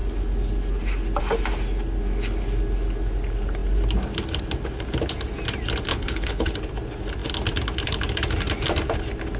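Typing on a compact, low-profile staggered prototype keyboard: a few scattered key clicks at first, then quick, continuous keystroke clatter from about halfway through.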